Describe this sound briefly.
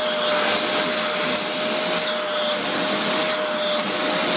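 Vacuum cleaner running with a steady whine. Its rushing suction hiss drops sharply and comes back a few times as the nozzle is worked over a cat's fur.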